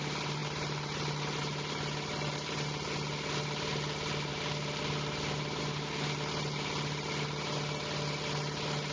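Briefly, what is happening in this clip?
Wood chipper's single-cylinder diesel engine running at a steady speed, a loud constant hum that does not change.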